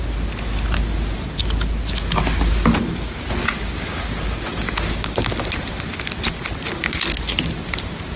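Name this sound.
plastic bag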